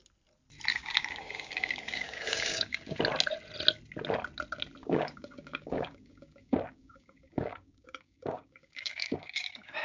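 A person drinking an iced drink from a glass mug in big gulps, roughly one a second, with ice clinking and liquid sloshing in the glass.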